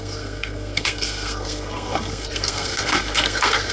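Light plastic clicks and taps from hands handling a Dyson DC25 vacuum cleaner's ball and chassis parts while it is being taken apart. The clicks are scattered at first and come more often in the last second or so, over a faint steady hum.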